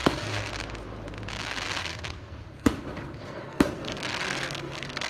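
Aerial fireworks bursting: three sharp bangs, one right at the start and two close together just past the middle, with continuous crackling between them.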